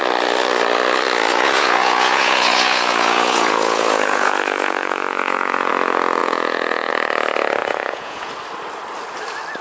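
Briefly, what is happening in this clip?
A-class flash steam tethered model hydroplane running at speed on its tether line.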